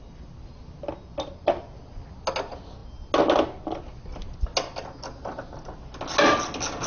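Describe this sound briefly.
Ratchet wrench clicking in quick runs as bolts are tightened, with a few louder metal clatters.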